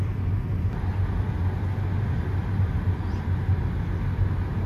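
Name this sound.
car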